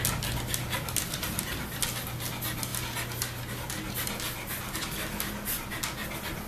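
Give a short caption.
A dog panting in quick, even breaths.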